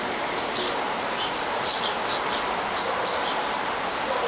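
Flock of small birds perched on a radio mast antenna, chirping and twittering in short, irregular high calls over a steady background hiss.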